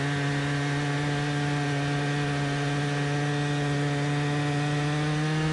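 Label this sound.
engine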